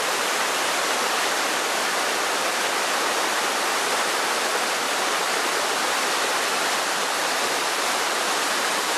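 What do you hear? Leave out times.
Falling water of the Gedmyshkh waterfall, many thin streams dropping from a cliff and splashing down over rocks, making a steady rushing hiss.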